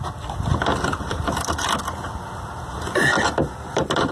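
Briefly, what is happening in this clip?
Pliers squeezing small metal clips on a plastic dash trim piece to tighten them, giving irregular sharp clicks with handling noise.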